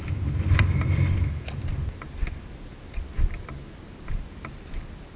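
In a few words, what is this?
wind noise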